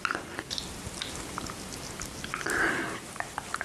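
Close-miked sounds of a thick cream face mask being squeezed from a tube and worked between fingers and skin: scattered small sticky clicks, with a longer smeary squish about three seconds in.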